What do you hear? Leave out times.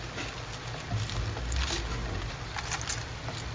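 Crumpled aluminium foil rustling and crackling as a foil-wrapped fish is peeled open with a metal spatula and fingers in a steel wok.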